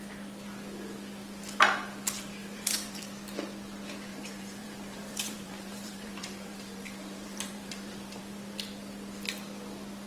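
Eating by hand: scattered sharp clicks and taps from fingers working rice on a steel plate and from chewing, the loudest a little over one and a half seconds in, over a steady low hum.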